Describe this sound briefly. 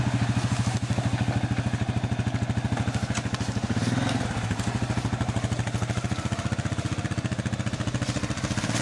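ATV engine running at a steady low idle.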